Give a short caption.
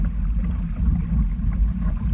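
Water sloshing against the hull of a Hobie sail kayak under way, mixed with wind buffeting the microphone as a fluctuating low rumble.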